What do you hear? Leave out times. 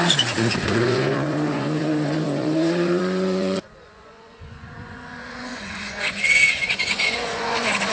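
Rally cars on a gravel stage, their turbocharged four-cylinder engines revving hard.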